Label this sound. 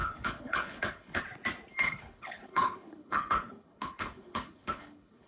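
xylophone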